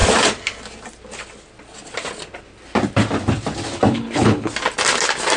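Paper and cardboard rustling as an envelope is handled and a letter pulled out of it, with a dense rustle at the start, a lull, then a run of short rustles and small handling clicks.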